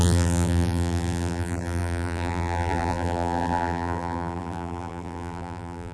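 Motor vehicles passing close by on the road. One engine runs loudest right at the start and fades away over the next two seconds, then a second vehicle's tyre and engine noise swells and fades about three and a half seconds in.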